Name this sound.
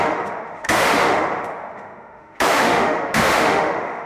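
handgun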